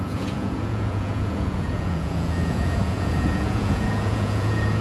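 Konecranes reach stacker's diesel engine running under load as its hydraulic boom lifts: a steady low drone that grows slowly louder. A faint, high, steady whine joins it about two seconds in.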